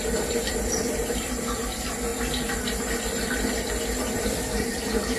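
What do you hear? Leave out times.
Water running steadily in a bathroom sink.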